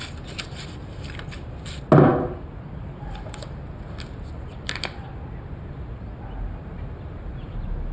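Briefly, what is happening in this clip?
A small folded paper slip being unfolded by hand, making faint crinkles and clicks.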